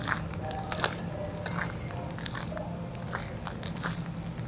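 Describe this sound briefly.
Footsteps crunching on gritty concrete at a slow walking pace, as short irregular clicks, over a steady low hum.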